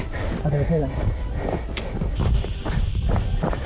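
Footsteps of trail runners on a rocky dirt path: a string of short crunching steps, with faint voices in the first second. A low rumble of wind on the microphone runs throughout, and a steady high hiss sets in about halfway.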